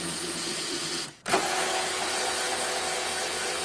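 Cordless electric ratchet running, spinning out the 10 mm bolts that hold the wiper transmission to the cowl. It runs steadily, stops briefly about one and a half seconds in, then starts again and runs on.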